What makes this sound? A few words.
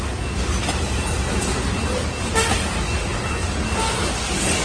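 freight train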